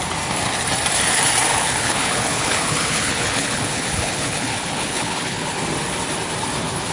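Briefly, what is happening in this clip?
1950s Marx toy electric trains running on three-rail tubular track: a steady motor whir and wheel clatter on the metal rails.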